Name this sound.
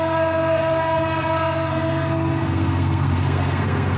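locomotive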